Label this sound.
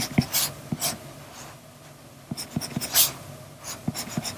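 stylus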